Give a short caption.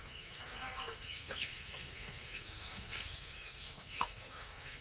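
A steady high chorus of insects trilling with a fast pulse, over which chickens call now and then with a few held calls.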